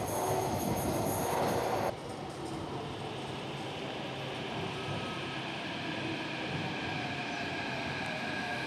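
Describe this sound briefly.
São Paulo Metro Frota P train pulling into the station and braking to a stop.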